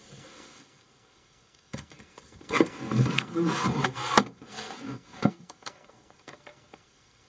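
A clear acrylic drawer divider lifted out of a wooden drawer, scraping and knocking against the drawer, with several sharp knocks over about four seconds from one and a half seconds in.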